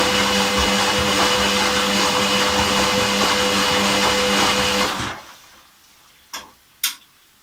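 Candy Grandó front-loading washing machine on a delicates wash, its drum motor running with a steady hum as it turns the laundry. The motor stops about five seconds in, and two short clicks follow.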